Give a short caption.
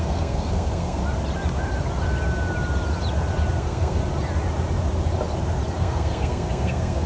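Cats meowing faintly a few times at intervals over a steady low outdoor rumble.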